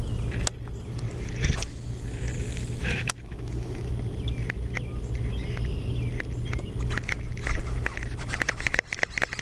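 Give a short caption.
Steady low rumble of wind on the microphone.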